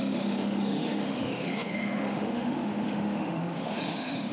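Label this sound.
vehicle engine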